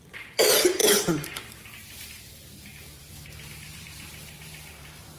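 A woman coughing twice in quick succession, about half a second in; she has a sore throat.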